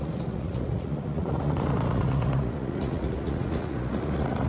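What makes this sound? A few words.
truck engine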